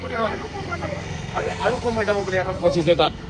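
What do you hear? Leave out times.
People talking in conversation over a low, steady hum of road traffic.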